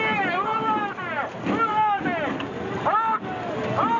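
Several people shouting and yelling over one another, loud raised voices with no clear words, in the close press of a crowd riot control drill.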